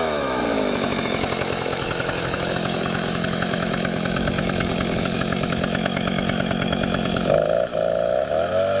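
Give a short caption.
Two-stroke chainsaw running and cutting into a tree trunk.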